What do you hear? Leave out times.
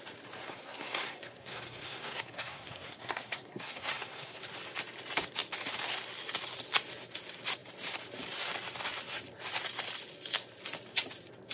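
Plastic cling wrap and disposable plastic gloves crinkling in many short, irregular crackles as hands fold the wrap tightly around a rice sandwich and press it.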